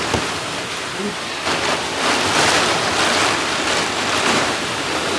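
Storm wind gusting through trees, a rushing noise that swells about one and a half seconds in and eases toward the end, with one sharp click near the start.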